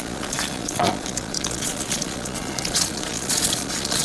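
A large kitchen knife cutting into a roasted pork knuckle: faint crackling and tearing of the crisp skin and meat, with one sharp knock about a second in.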